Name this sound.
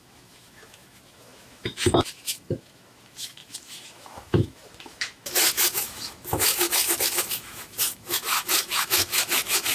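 scrub brush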